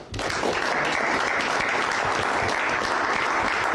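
Audience applauding: a roomful of hands clapping. It breaks out about half a second in and then holds steady.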